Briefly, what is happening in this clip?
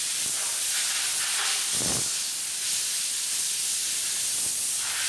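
Compressed-air gravity-feed spray gun hissing steadily as it sprays a coating onto a motorcycle fuel tank.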